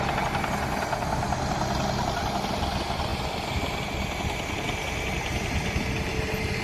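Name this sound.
dump truck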